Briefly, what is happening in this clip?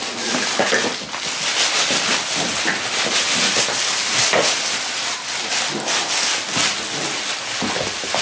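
Shiba Inu puppies scuffling at play: claws skittering on a smooth floor and a nylon play tunnel rustling as they push into it, a steady busy scratching with many small clicks.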